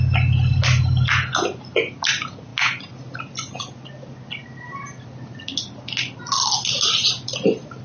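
Close-up biting and chewing of a chocolate-coated ice cream bar: scattered sharp crunches, with a dense burst of crackly crunching about six seconds in and one more near the end. A low hum cuts off about a second in.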